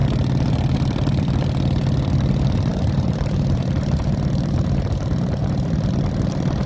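Custom chopper motorcycle engine running steadily at highway cruising speed. It is heard under a dense, even rush of wind and road noise.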